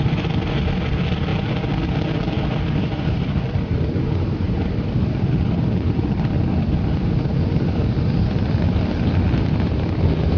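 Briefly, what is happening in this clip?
Steady deep rumble of a Falcon 9 rocket's nine Merlin 1D first-stage engines in powered climb.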